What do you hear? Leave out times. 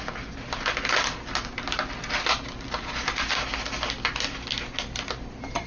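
Paper crinkling and rustling as it is folded into a cone around paint paste, mixed with many irregular light clicks and taps from handling a metal paint tube and steel palette knives.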